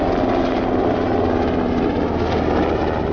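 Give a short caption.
NHIndustries NH90 helicopter flying a display pass overhead, its rotor and twin turbine engines running.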